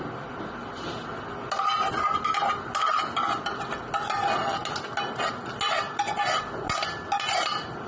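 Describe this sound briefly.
A metal spoon scraping and knocking inside a metal cooking pot, clearing out the last of the cooked macaroni.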